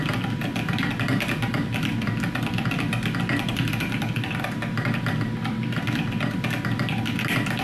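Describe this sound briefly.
Continuous fast typing on a Thermal 60% hotswap mechanical keyboard with an aluminium plate: a dense, unbroken stream of keystrokes.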